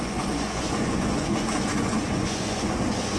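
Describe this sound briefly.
Cutting plotter running, its motors whirring and its rollers driving the printed sticker sheet back and forth while the cutting head traces around the logos, over a steady low hum.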